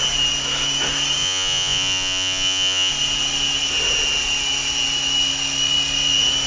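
Home-built micro coaxial RC helicopter, a flying model of NASA's Ingenuity built on Blade mCX parts, hovering. Its two counter-rotating rotors and small electric motors give a steady, faint hum with a high whine.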